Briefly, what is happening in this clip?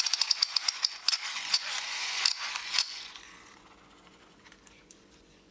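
Plastic toy guns being handled and knocked against each other and the box, clicking and clattering.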